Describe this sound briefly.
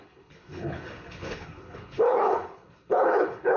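A dog barking repeatedly, in short bouts of one to three barks.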